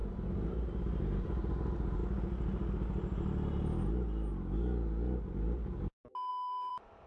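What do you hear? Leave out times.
Kawasaki Ninja ZX-10R inline-four through an SC Project full-system exhaust, ridden hard, its revs rising and falling through gear changes with the auto-blipper blipping the downshifts.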